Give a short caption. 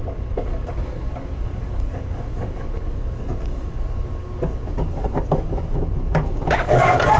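Screws being backed out of an amplifier's sheet-metal cover with a screwdriver, heard as faint ticks and rubs.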